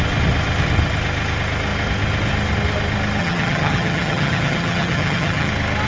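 Kioti compact tractor's diesel engine idling steadily, with a steady higher hum joining about one and a half seconds in.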